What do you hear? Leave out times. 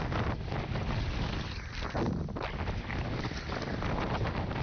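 Strong gusty wind buffeting the microphone of a camera mounted on a kayak, loud and unbroken, with choppy water splashing against the hull.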